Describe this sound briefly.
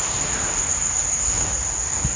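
Steady, high-pitched insect drone.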